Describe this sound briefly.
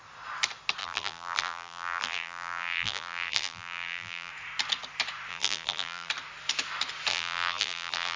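Typing: quick, irregular key clicks in runs with short pauses, over a low steady hum.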